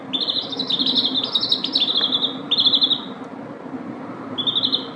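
Domestic chicks peeping: quick runs of high cheeps, each falling in pitch, with a pause of about a second and a half in the middle.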